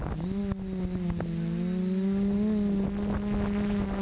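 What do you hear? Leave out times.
Motor and propeller of an FPV model aircraft carrying the camera, a steady hum under wind rush.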